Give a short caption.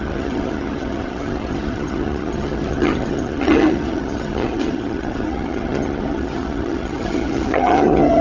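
Osaka Monorail train running slowly along its elevated guideway: a steady rumble from the car.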